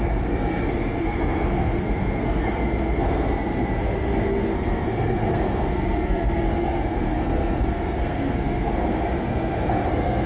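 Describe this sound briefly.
Docklands Light Railway train running on elevated track, heard from inside the front of the car: a steady rumble of wheels and body.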